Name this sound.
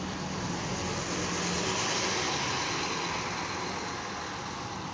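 bus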